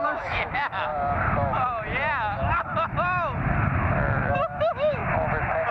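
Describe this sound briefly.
Excited whooping and exclaiming from the pilot and passenger of a weight-shift microlight trike, over a steady rush of wind on the microphone. The engine is shut off and the trike is gliding down through a steep wing-over.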